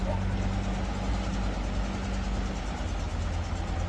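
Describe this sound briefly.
Diesel engine of heavy earthmoving machinery running steadily at an even pitch.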